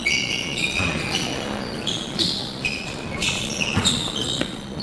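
Sneakers squeaking on a hardwood basketball court several times, short high squeaks, with a basketball bouncing on the floor during play, echoing in a large gym.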